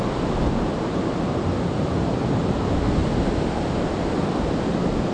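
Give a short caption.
Steady rush of flowing river water mixed with wind buffeting the camera microphone, heaviest in the low range.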